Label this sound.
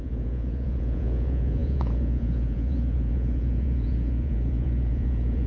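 engine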